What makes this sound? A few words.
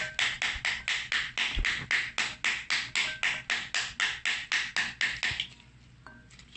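kitchen utensil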